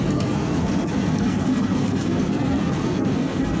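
Slitting-rewinding machine running: a steady mechanical hum as the film web runs over its rollers.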